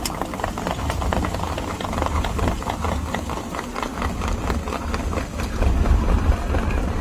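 Starter car's engine and road rumble heard from inside the cab, with the quick patter of standardbred horses' hooves on the dirt track alongside, thinning out as the field pulls away.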